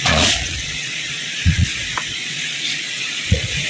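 Laser-cut board pieces being handled on the laser cutter's slatted bed: a short scrape about half a second in, then a few soft knocks, over a steady hiss.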